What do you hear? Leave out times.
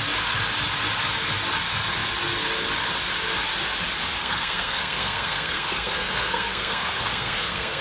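Märklin V 160 HO model locomotive and its coaches running on metal three-rail track.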